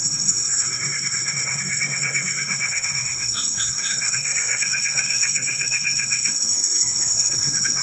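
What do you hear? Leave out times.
Insects calling in the grass: a steady high-pitched drone.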